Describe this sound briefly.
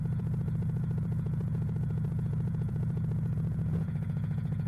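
LG washing machine running mid-cycle, heard from inside the drum: a loud steady motor hum whose pitch steps to a new level several times, with a brief knock at some of the changes.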